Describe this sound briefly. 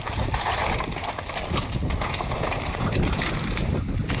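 Mountain bike descending a rough dirt and stony trail, heard from a camera on the bike or rider: tyres rolling over ground and stones, the bike rattling with many small knocks over bumps, under a steady rumble of wind on the microphone.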